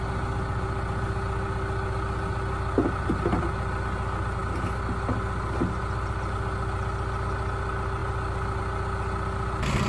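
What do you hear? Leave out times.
Loader tractor's engine running steadily with a low rumble.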